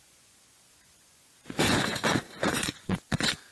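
Aerosol can of dry silicone lubricant sprayed through its straw in several short bursts, starting about one and a half seconds in, to lubricate the lift cable pulley and its housing.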